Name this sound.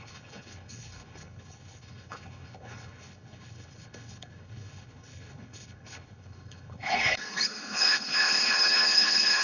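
wood lathe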